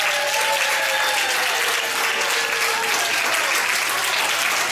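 Audience applauding, with a few held tones that fade out about three seconds in.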